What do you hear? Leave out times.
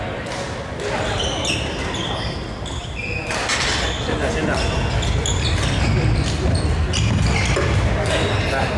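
Badminton rally: sharp racket strikes on the shuttlecock at irregular intervals, with footfalls on the wooden court and background voices, echoing in a large sports hall.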